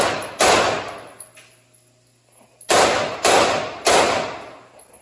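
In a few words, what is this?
gunshot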